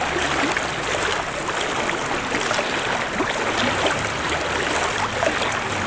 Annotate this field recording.
Close-up recording of Vilnelė river shore. Recorded with ZOOM H5.